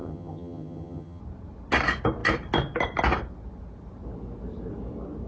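Glass and kitchenware clinking: a quick run of about five clinks and clatters over a second and a half, starting about one and a half seconds in, with a brief ringing note among them.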